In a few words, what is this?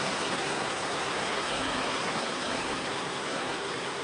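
stream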